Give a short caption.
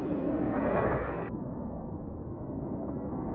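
F-15 Eagle fighter jets' twin turbofan engines during a low pass.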